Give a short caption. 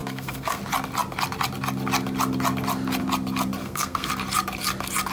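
Plastic straw stirring thick glitter-flecked lotion in a stainless steel cup.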